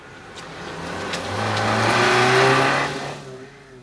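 A car engine, growing louder over about two seconds and then fading away near the end.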